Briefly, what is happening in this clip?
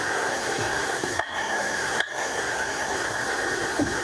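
Electric tilt-head stand mixer running steadily at speed, beating a thick rice-flour cookie dough.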